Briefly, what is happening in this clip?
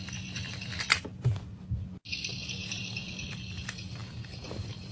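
Plastic toy tractors being moved over a cloth sheet: a faint rustling hiss with a few light clicks, over a low steady hum.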